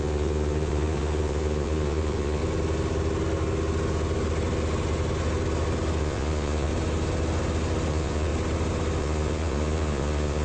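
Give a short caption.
Ursus tractor's diesel engine running steadily, heard from inside the tractor's cab.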